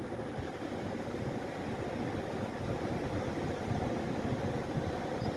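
Steady low rumbling noise of wind buffeting the microphone over distant surf on an open beach, with no distinct gull calls.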